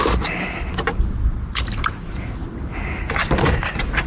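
Fillet knife scraping and cutting catfish skin against a cardboard sheet, with scattered light taps, and a louder knock and rustle about three seconds in as the fish carcass is picked up. A steady low wind rumble on the microphone runs underneath.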